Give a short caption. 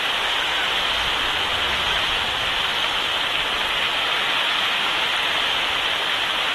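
Steady outdoor hiss, as of wind.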